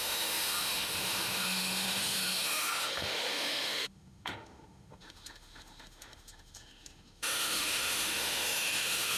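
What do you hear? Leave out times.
Corded circular saw cutting across rough-sawn wooden floor boards.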